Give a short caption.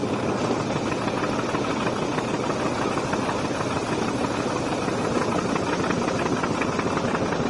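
English Electric Class 40 diesel locomotive working a train, its 16-cylinder engine running with the class's characteristic high turbocharger whistle.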